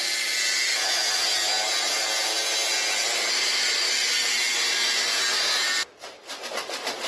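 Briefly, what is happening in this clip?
Angle grinder with a cutting disc running steadily as it cuts through the motorcycle's steel exhaust pipe at the weld point, to separate the catalytic converter section.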